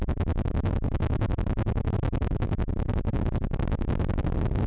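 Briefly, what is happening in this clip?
Bell UH-1 Huey helicopter in flight heard from inside the cockpit: loud, steady rotor and gas-turbine engine noise, deepest and strongest in the low range, with no let-up.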